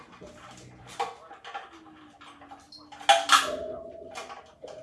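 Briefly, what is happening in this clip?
Puppies chewing treats: scattered small clicks and crunches.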